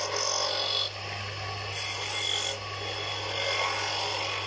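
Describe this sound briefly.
Wood lathe running with a steady motor hum while a turning chisel cuts the spinning wooden spindle, scraping in several short passes.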